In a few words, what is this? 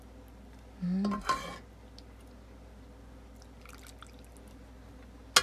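ladle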